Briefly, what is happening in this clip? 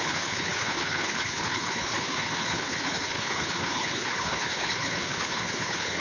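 Rice mill running: its drive engine and the milling machinery make a loud, even mechanical noise with a few steady high tones through it.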